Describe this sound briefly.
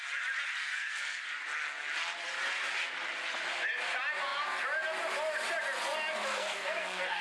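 Sport compact race cars running on a dirt oval, their four-cylinder engines revving up and down through the corners.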